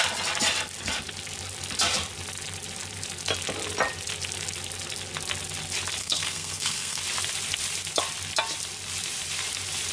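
Lettuce fried rice sizzling steadily in a wok. A metal ladle scrapes and clanks against the pan at intervals as the rice is stirred.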